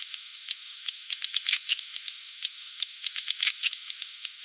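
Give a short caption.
Edible-nest swiftlet lure-call recording ('suara panggil walet'): a dense, high-pitched twittering of chirps and rattling trills, repeating rapidly and steadily. It is a breeding-season ('birahi') call track played to draw swiftlets into a swiftlet house.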